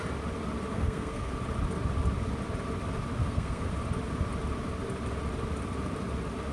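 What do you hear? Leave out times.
Steady background hum and hiss with a low rumble and a faint, even whine.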